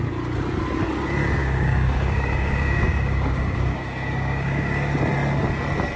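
ATV (quad) engine running steadily as it drives along a rocky dirt track, with a thin, steady high whine above the engine.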